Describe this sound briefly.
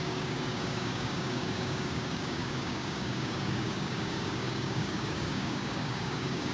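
Multi-layer automatic drying oven running, its electric blower fans giving a steady, even rush of air with a faint hum beneath it.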